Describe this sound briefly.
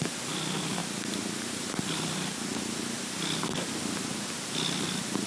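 Domestic cat purring faintly.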